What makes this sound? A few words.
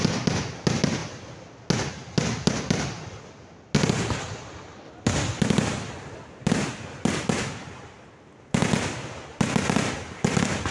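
fireworks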